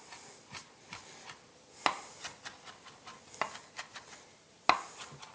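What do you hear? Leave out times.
Chef's knife chopping fresh sage and rosemary on a wooden cutting board: an irregular run of light knocks of the blade on the wood.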